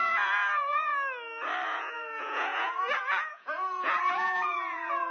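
Husky howling: long, wavering howls that slide down in pitch, with rougher, noisier yowls mixed in. The howling breaks off briefly about three and a half seconds in and then starts again.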